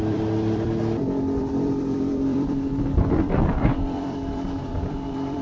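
A small 30-horsepower outboard motor running a skiff at speed. The engine note climbs slightly, then settles to a steady tone about a second in. A brief rushing noise comes a little past halfway.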